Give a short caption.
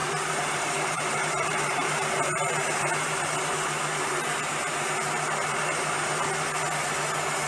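Electric heat gun running steadily, a low motor hum under a rush of blown hot air.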